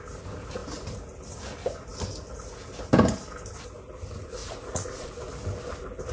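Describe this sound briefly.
Hands kneading soft flour-tortilla dough in a stainless steel bowl.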